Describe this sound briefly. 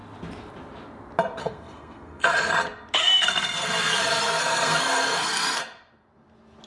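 A drill spinning a tile hole-saw bit, grinding a wet circular hole into a floor tile.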